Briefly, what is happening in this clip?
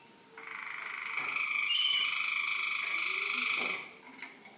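Young Waterslager (Malinois) canaries singing: a run of short trilled phrases separated by brief pauses.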